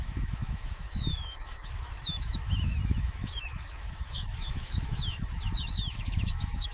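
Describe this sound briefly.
Small birds chirping.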